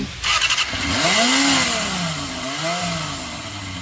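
Motorcycle engine revved twice, the pitch rising and falling each time, then settling back to a steady idle.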